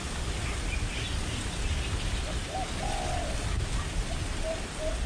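Doves cooing: one coo about two and a half seconds in, then a quick run of short, clipped notes about two seconds later, over a steady low rumble.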